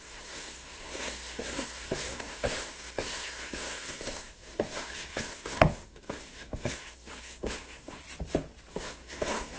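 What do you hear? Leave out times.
Spoon stirring flour into soft yeast dough in a plastic bowl: quick, irregular scrapes and taps against the bowl.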